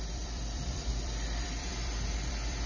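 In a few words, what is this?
brazing torch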